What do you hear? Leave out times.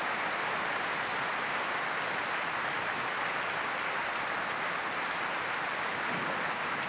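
Large concert audience applauding.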